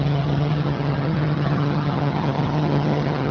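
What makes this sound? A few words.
rumble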